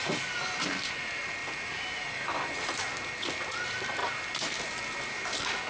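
Several short arching animal calls, each rising and falling in pitch, over a steady high-pitched tone, with scattered sharp clicks and knocks.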